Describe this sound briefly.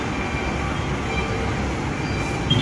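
Road traffic passing.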